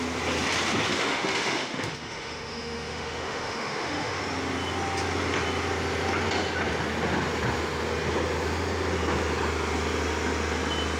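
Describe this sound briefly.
Hydraulic excavators working in broken rock.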